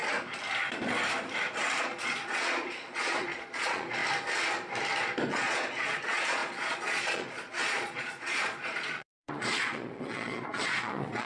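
Wooden hand plane shaving the edge of a wooden flush door in quick repeated strokes, a few a second, with a brief break about nine seconds in.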